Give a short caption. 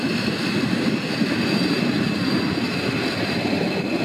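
Military jet engines on the runway: a C-17 cargo jet climbing out.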